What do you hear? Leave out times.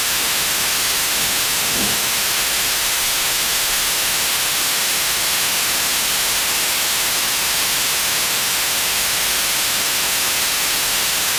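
Steady high hiss of static.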